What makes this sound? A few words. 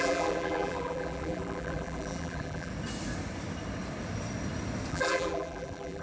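train horn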